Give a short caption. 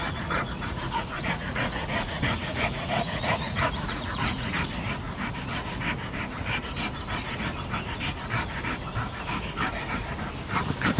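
Rottweiler panting steadily.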